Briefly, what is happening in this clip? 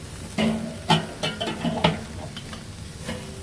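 Beef burger patties sizzling on the grate of a Weber charcoal kettle grill as they are turned with a metal spatula.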